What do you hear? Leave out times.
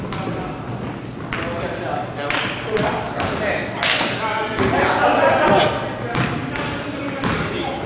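A basketball bouncing on a hardwood gym court, repeated sharp bounces, amid players' indistinct shouts, all echoing in a large hall.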